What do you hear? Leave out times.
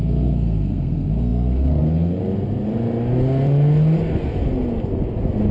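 1995 BMW 318i four-cylinder engine accelerating hard.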